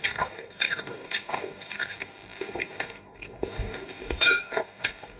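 Close-up eating sounds: a person chewing a mouthful of macaroni with meat, with many small wet mouth clicks. A metal fork scrapes and clinks on a ceramic plate, with one sharp ringing clink about four seconds in.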